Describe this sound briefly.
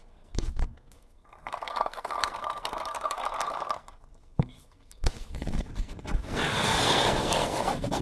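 Close, loud chewing of salad with crunchy toppings, in two long crunching spells.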